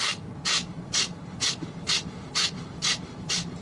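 Eight sharp, rapid exhales forced out through the nose, evenly spaced at about two a second: the rhythmic pranayama breathing of the 'chair breath' exercise.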